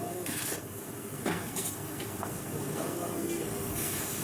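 Metal spatula scraping and clacking a few times on a flat steel griddle while food sizzles on the hot plate, over a steady low kitchen hum. The sizzling hiss grows louder near the end.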